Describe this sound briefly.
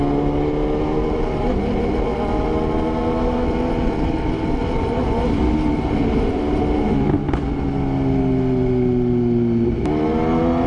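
BMW S1000R inline-four motorcycle engine on its stock exhaust, ridden hard: it revs up and eases off again and again, its pitch dropping sharply at gear changes.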